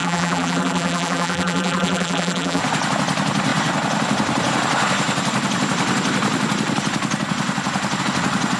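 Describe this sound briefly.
CH-47 Chinook tandem-rotor helicopter hovering low overhead, its rotors beating in a fast, steady chop.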